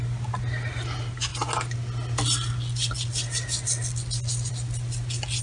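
Silver embossing powder being shaken from a small jar onto a card in a metal tray: faint, rapid ticking and light rustling.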